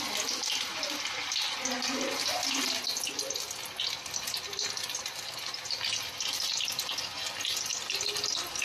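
Batter-coated paneer pieces deep-frying in hot oil in an iron kadai: a steady sizzle with frequent small crackling pops.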